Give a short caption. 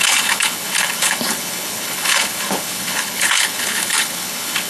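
Coil-type putt-putt steam engine of a toy bottle boat running, its pulsing copper coil tapping against an aluminium can. The result is sharp, irregular ticks, often in quick little clusters.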